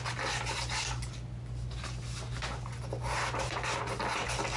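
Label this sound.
scissors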